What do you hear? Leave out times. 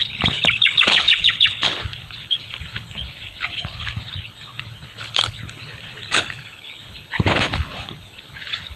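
Birds chirping.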